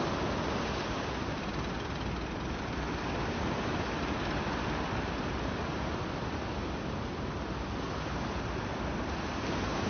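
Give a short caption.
Ocean surf breaking and washing up a sandy beach, with wind buffeting the microphone.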